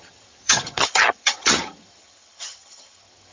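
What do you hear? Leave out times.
A puppy nosing and brushing against a camera on the floor.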